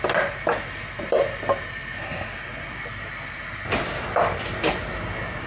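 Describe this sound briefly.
Blender jug knocked and tapped against a glass bowl while thick vegetable puree is emptied out of it: a scatter of short clicks and knocks.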